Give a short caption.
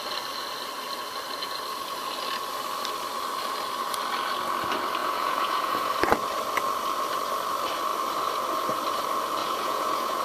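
Small 1930s brass steam turbine running on steam at about 55 psi.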